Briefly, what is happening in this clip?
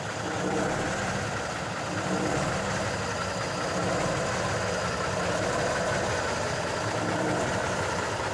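Tatra 813 heavy truck's air-cooled V12 diesel running steadily at idle.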